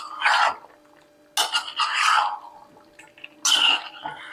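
A metal spoon stirring and scraping chicken pieces around a metal kadai in three rounds of strokes, about two seconds apart.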